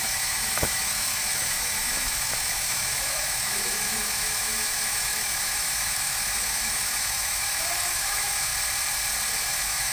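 Small DC motor water pump on a homemade toy fire truck running steadily, drawing water up through a thin tube from a basin; a constant high whine, with a faint click about half a second in.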